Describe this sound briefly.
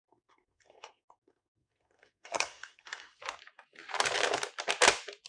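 A large folded paper instruction leaflet being unfolded and opened out by hand, crinkling and rustling in several bursts with short pauses between.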